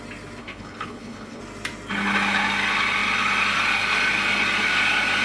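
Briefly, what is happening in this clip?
Mini milling machine's spindle running a twist drill through a metal block held in a vise.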